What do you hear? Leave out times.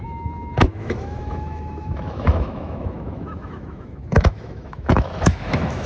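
Aerial fireworks shells bursting with a series of sharp bangs.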